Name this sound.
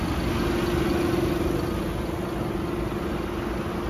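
tractor engine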